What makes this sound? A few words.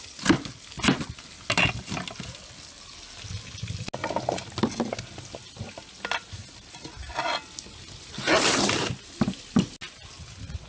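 knife chopping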